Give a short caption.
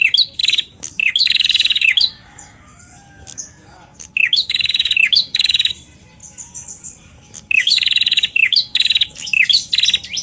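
Female prenjak singing.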